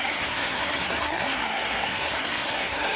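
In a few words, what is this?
aircraft engine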